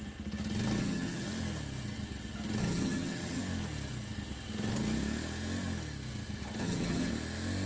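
Motorcycle engine revved up and let back down about five times in a row. This is a test after the rear brake shoes and drum were sanded and cleaned, and the owner says the rear-end noise is now completely cured.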